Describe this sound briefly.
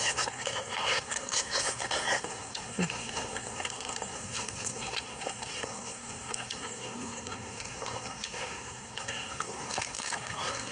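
Close-up eating of barbecued duck by hand: irregular crunches, wet smacks and tearing of crisp roasted skin and meat, with chewing. A steady high-pitched whine runs underneath.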